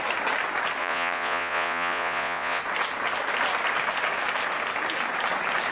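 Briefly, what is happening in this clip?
Audience applauding steadily as the performance ends.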